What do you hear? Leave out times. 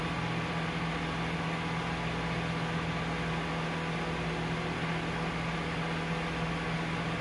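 Hamilton Beach microwave oven running.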